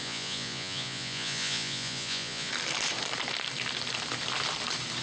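Sliced chicken and buttered buns sizzling on a Blackstone flat-top griddle: a steady frying hiss, with sharper crackling from about two and a half seconds in.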